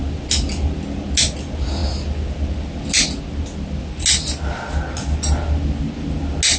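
Grooming scissors snipping fur around a dog's paw: about seven crisp, sharp snips at irregular intervals.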